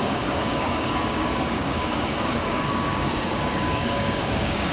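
Steady whine and rumble of a parked private jet running on the apron: two constant tones held over a low, even rumble.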